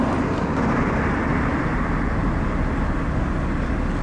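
Steady outdoor rumble of distant airport and road traffic, with no distinct events; it swells slightly about a second in.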